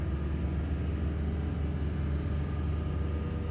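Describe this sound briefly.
A Sunseeker Portofino 34 motor cruiser's engines running steadily at speed, with the rush of water churning in the wake.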